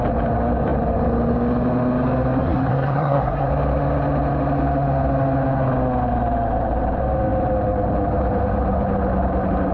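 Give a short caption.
Yamaha TD1B's 250 cc two-stroke twin racing engine under way at speed.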